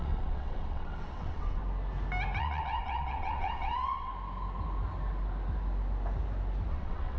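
Emergency vehicle siren giving a short burst of rapid warbling yelps about two seconds in, ending in a rising tone that is held briefly, over a steady rumble of city traffic and wind.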